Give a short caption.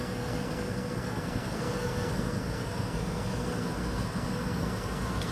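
McDonnell Douglas MD-88's rear-mounted Pratt & Whitney JT8D turbofan engines heard from inside the cabin during the takeoff roll.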